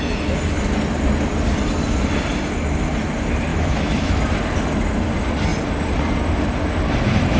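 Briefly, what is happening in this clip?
Third-rail suburban electric multiple unit approaching and drawing into the platform.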